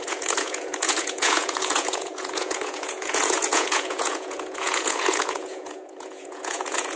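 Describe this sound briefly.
Plastic wrapper of a pack of cheese crackers crinkling as it is pulled open by hand, with the plastic tray inside rustling as it comes out.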